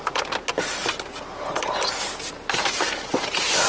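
Small clicks and light knocks of a hand handling things in a car's glove box, then a rustle building near the end as items are pulled out of it.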